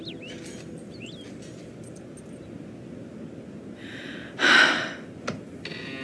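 A woman's single breathy sigh, about two-thirds of the way in, against an otherwise quiet background.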